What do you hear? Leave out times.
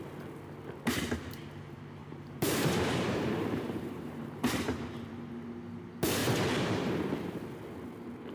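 Black Cat 'Kingdom' 16-shot aerial firework cake firing its shells one at a time, about eight in all.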